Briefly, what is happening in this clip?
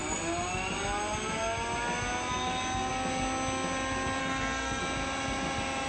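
In-wheel three-phase electric motor of an electric motorcycle spinning up on a dyno.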